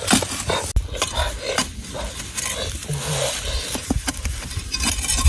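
A short-handled digging tool striking and scraping dry earth in irregular blows, the sharpest knock about a third of a second in, the rest fainter.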